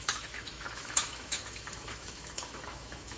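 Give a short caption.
Beaten eggs frying in melted butter in a small nonstick pan on a gas burner: a soft sizzle with scattered small crackles as the egg sets.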